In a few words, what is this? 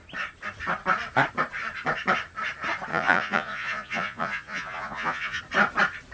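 duck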